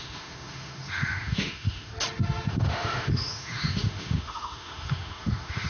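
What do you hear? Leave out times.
Crows cawing several times.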